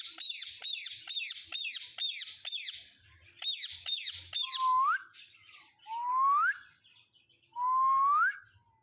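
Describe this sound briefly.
Indian ringneck parakeet calling.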